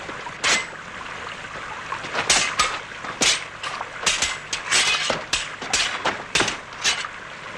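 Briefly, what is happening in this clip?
Steel sabres clashing in a duel.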